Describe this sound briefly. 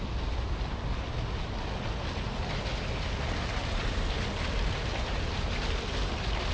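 City street ambience.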